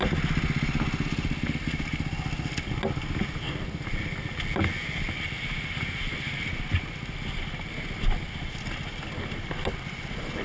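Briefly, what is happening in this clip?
Yamaha dirt bike engine running at low revs, with scattered sharp knocks and clatter from the bike jolting over the rough trail.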